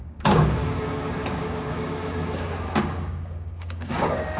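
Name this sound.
lathe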